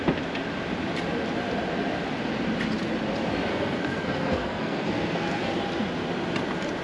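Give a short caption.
Steady rumble and hiss of a moving vehicle heard from inside.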